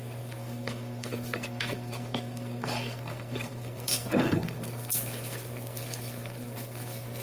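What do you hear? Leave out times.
Cooking utensils knocking and scraping against a nonstick pan while a simmering sauce is stirred.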